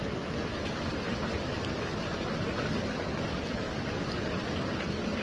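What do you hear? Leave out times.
Steady gentle rain: an even hiss of falling rain with the odd single drop ticking.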